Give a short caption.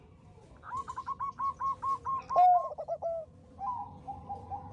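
Zebra dove (perkutut) cooing: four phrases, each a rapid run of short staccato coo notes ending in a few louder, lower notes.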